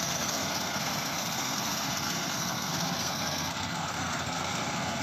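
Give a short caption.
Tracked rice combine harvester running while harvesting: a steady engine and machinery drone that grows a little louder as the machine comes closer.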